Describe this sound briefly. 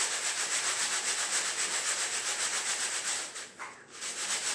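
Split moong dal being sifted by hand in a plastic sieve: a steady rustling hiss of dry grains shaking and sliding over the mesh.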